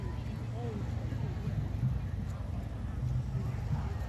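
Police motorcycles passing slowly on a wet road, their engines giving a steady low rumble, with voices of the crowd chattering around.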